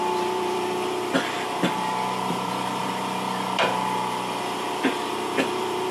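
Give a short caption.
Onboard running sound of a Hiroden 3900-series tram fitted with a Toyo Denki SiC inverter: a steady electric whine from the traction equipment.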